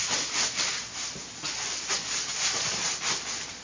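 Backpack fabric and straps rustling and rubbing as the pack is handled and packed, an irregular run of soft scrapes and crinkles.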